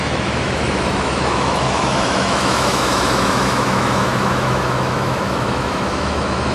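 Street traffic: cars driving past on the road, a steady wash of tyre and engine noise that swells a little in the middle.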